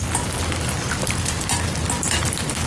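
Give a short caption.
Freezing drizzle pattering on ice-coated shrubs and ground: many small, irregular sharp ticks over a low steady hum.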